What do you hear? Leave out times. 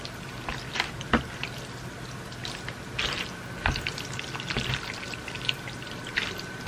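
Chopsticks stirring and lifting jjajangmyeon noodles through thick black bean sauce in a plastic delivery bowl. The sound is a sticky, wet squelching with frequent short clicks, a sound called pretty.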